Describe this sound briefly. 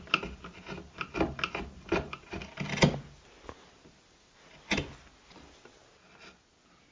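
Chisel driven into oak by mallet blows.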